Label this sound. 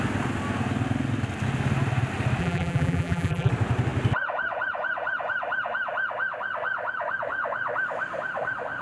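siren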